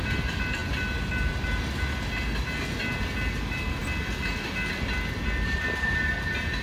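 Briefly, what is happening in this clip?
Freight cars of a long BNSF manifest train rolling steadily past a grade crossing: a continuous low rumble with wheels clicking over the rail joints. Steady high-pitched ringing tones run over it.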